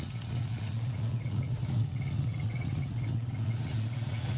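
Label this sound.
rotary engine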